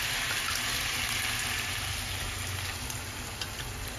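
Diced potatoes, carrots and onions sizzling steadily as they fry in coconut oil in a nonstick kadai, slowly fading, with a few faint clicks about half a second in and again near the end.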